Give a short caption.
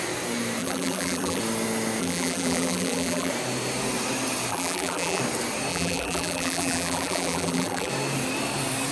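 Miele vacuum cleaner running continuously.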